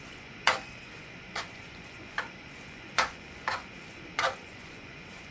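A utensil knocking and scraping against a skillet while shredded spaghetti squash is stirred into a ground-beef mixture: about six short strokes, under a second apart, over a faint steady hiss.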